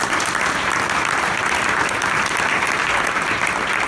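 Conference audience applauding, many people clapping at once in a large hall.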